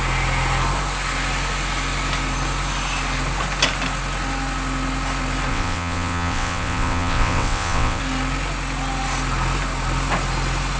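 A JCB 3DX backhoe loader's diesel engine runs steadily while the backhoe arm digs. There is a single sharp knock about three and a half seconds in.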